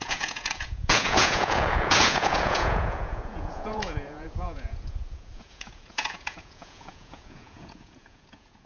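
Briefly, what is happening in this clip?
Shotgun firing at clay targets.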